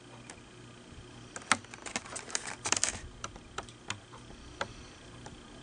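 A macaron box with a plastic tray being handled in the hands, giving irregular light clicks and crackles that bunch together about two to three seconds in.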